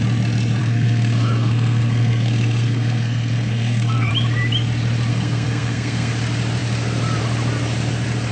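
Small boat engine running steadily at a constant low speed, a loud even hum with no revving.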